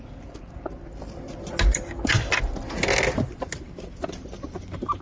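Chickens moving about right next to the camera: a few sharp taps around the middle, the loudest sounds, followed by a brief scratchy rustle on the dry leaf litter. Faint soft clucks begin near the end.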